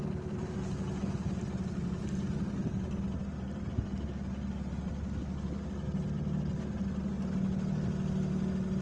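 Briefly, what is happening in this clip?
Fishing boat's engine running steadily.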